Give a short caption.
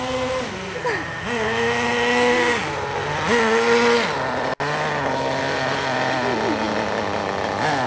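Small two-stroke nitro glow engine of an RC buggy running and revving, its high, buzzy pitch climbing and falling in repeated runs with a few short breaks.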